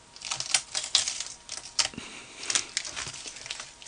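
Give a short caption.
Masking tape being peeled off the edges of a sheet of watercolour paper: a run of small crackles and tearing sounds.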